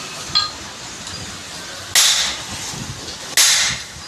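Hammer blows on a steel punch against a propeller-shaft universal-joint yoke, knocking out the old cross: three sharp metal strikes about a second and a half apart, the last ringing briefly, with a light metallic clink about half a second in.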